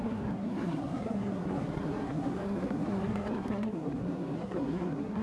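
A car driving along a gravel road: a steady rumble of tyres and engine, with scattered small ticks from the gravel.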